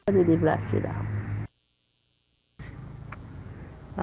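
A voice speaks briefly and cuts off into about a second of dead silence. Then a faint, steady low buzz with hiss follows, like line or electrical hum.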